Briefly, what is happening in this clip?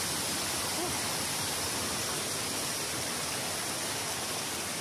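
Small waterfall pouring over rocks close to the microphone.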